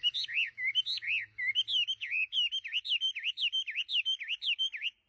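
A Chinese hwamei singing a fast, loud run of whistled notes, each swooping up and down, about four a second, that stops abruptly near the end.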